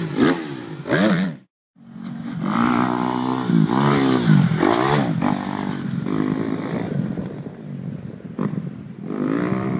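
Motocross dirt bike engine revving up and down through the gears on a dirt track. It breaks off for a moment about one and a half seconds in, fades as the bike pulls away, and rises again near the end.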